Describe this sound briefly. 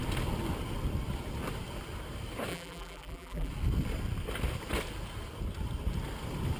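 Wind rushing over the microphone of a camera riding on a mountain bike speeding down a rough dirt trail, with the bike rattling and knocking over bumps and roots.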